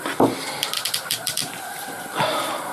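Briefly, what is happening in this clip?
Handling noise as a leather strap is wrapped and pulled tight around a small knife sheath: several sharp knocks.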